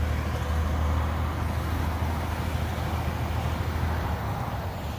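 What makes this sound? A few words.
tractor engine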